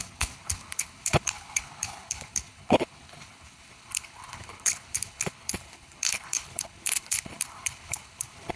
Claws animal (foley)
It's a foley that you can layer with animals or creatures footsteps. Here could be a cat or a dog
There's a tiny background noise that you can remove with Izotope's plugins
animal, animals, cat, cats, claw, claws, dog, domestic, meow, pet, pets